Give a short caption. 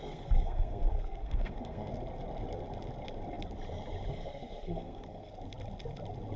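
Underwater sound picked up through a dive camera's housing.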